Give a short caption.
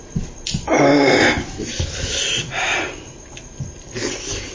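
Close-up chewing and wet lip-smacking of a person eating rice, fried egg and dal by hand, with many small mouth clicks.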